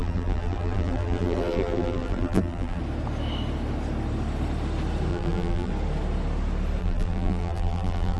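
C8 Corvette Stingray's mid-mounted 6.2-litre V8 idling steadily in park, a deep even rumble, with a single sharp click about two seconds in. The rumble grows a little stronger in the second half.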